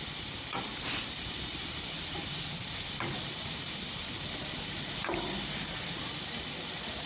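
Meat and chicken sizzling on a grill, a steady hiss, with three sharp metallic clicks of tongs against the tray or grate, about two seconds apart.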